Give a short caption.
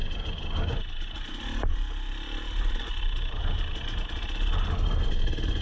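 Enduro dirt bike heard from its own rider, engine running and rising and falling with the throttle over a rough grassy trail, with clatter and sharp knocks from the bike over bumps.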